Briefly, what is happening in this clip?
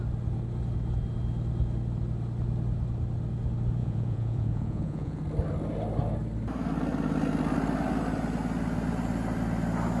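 Old Caterpillar D8 bulldozer's diesel engine running steadily.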